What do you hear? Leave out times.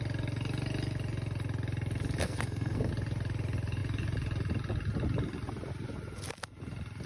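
Small motorbike engine running steadily while riding along a bumpy dirt path, with two sharp knocks from the bike jolting over the ground.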